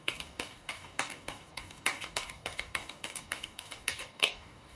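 A tarot deck being shuffled by hand, the cards clicking and slapping against each other in quick, irregular strokes, several a second.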